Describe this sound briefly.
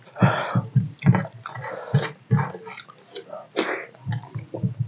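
Close, wet mouth sounds of eating fish curry and rice by hand.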